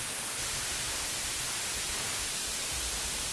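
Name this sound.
torch flame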